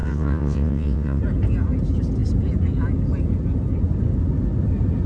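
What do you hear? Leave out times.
Cabin noise of an Airbus A320neo climbing out just after takeoff: a loud, steady rumble of its CFM LEAP-1A engines at climb power and the rush of air past the fuselage, heard from a window seat over the wing.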